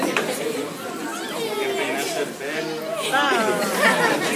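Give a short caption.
Several voices talking at once in a large room, with no single speaker clear.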